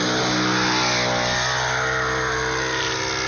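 Radio-controlled model airplane's engine opening up to full throttle for takeoff. Its pitch rises sharply, then holds steady and slowly grows fainter as the plane lifts off and climbs away.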